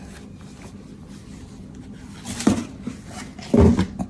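A folded fabric quilt panel being unfolded and handled: a quiet stretch, then a sharp brief rustle about two-thirds in and a louder, longer rustle and bump near the end.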